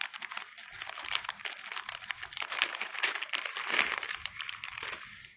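Thin plastic packet crinkling and crackling as hands handle it and pull the earrings out, thinning to a few separate clicks near the end.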